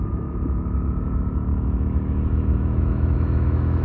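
Motorcycle engine running at a steady pitch, growing gradually louder as the bike comes closer.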